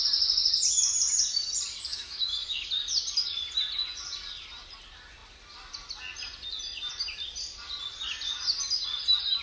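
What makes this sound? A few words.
songbird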